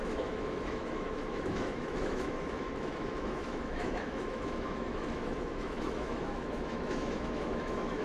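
A RapidKL Monorail rubber-tyred train running steadily along its concrete guideway, heard from inside the passenger car as an even rumble with a faint steady high tone over it.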